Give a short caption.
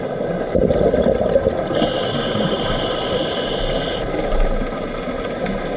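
Underwater camera sound: a steady wash of water noise.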